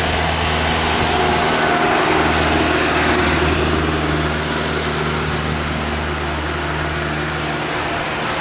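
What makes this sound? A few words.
road traffic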